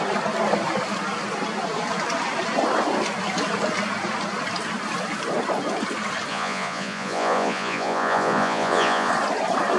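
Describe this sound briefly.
Steady rushing, trickling water-like noise.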